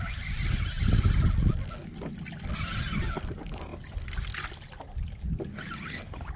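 Water lapping and slapping against a small boat's hull, with wind rumbling on the microphone and a few short gusts of hiss.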